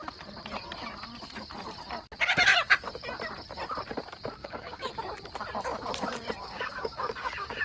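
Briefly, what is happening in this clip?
A flock of hens and roosters clucking as they feed, with many short taps of beaks pecking at feed plates.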